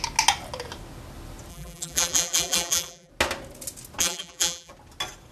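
A metal spoon tapping and clinking against a saucepan as peach preserves are spooned in, with a quick run of taps about two seconds in and a few single taps after.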